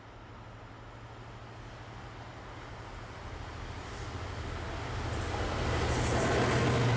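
Class 66 diesel-electric locomotive's two-stroke V12 engine droning steadily as it approaches, getting louder throughout. Wheel-on-rail noise from the locomotive and its container flat wagons builds over the last couple of seconds.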